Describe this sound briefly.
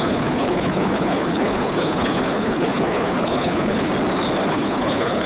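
Aerial fireworks display going off in a dense, continuous barrage, the many shell bursts and crackle merging into one steady loud rumble with no single bang standing out.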